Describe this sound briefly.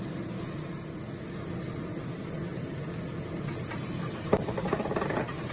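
Oil sizzling in a wok as dried sakura shrimp and aromatics stir-fry.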